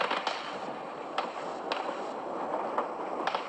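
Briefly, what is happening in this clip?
Aerial fireworks going off continuously: a dense run of popping and crackling from many bursting shells.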